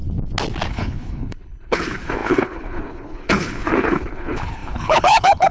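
Two shotgun shots about a second and a half apart, each fading out briefly after the blast.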